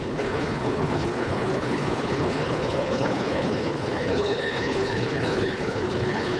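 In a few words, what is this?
train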